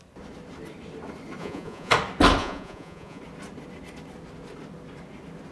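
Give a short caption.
Toothbrushing and handling at a bathroom sink.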